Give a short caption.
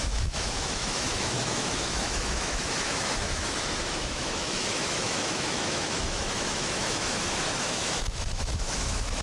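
Rough Baltic Sea surf breaking and washing up a sandy beach after a storm, a continuous rushing wash of waves. Wind buffets the microphone in uneven gusts, adding a low rumble.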